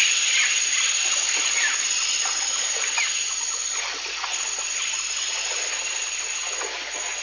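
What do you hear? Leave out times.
Nature ambience.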